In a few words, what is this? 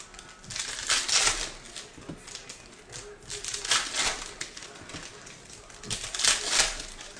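foil wrapper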